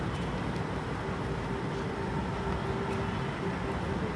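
Steady low rumbling background noise, with a faint steady hum through the middle and a sharp click at the very end.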